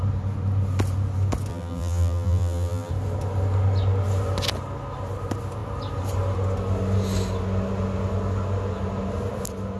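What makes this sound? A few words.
rumble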